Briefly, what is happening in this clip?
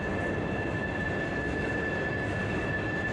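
Freight cars rolling past on a curve: a steady rumble and rattle of wheels on rail, with a high, steady wheel squeal.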